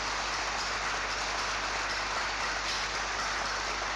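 Large audience applauding, a dense steady clapping that holds at one level throughout.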